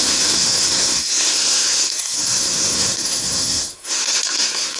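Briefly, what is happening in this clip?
Aerosol can of matte black spray paint hissing in repeated bursts, one for each pass over motorcycle body panels, with short pauses between passes.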